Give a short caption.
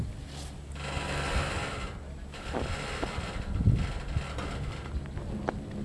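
Wind buffeting the microphone of a camera skiing down a slope.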